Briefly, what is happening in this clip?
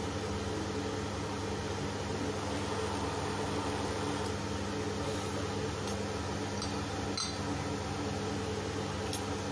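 Steady electrical hum of an induction cooktop running with its cooling fan.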